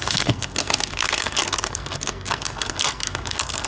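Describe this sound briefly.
Clear cellophane shrink-wrap being picked at, torn and peeled off a cardboard perfume box.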